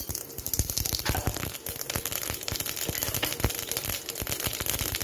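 Mustard and cumin seeds spluttering in a spoonful of hot oil while tempering: a dense, irregular run of small pops and crackles over a light sizzle.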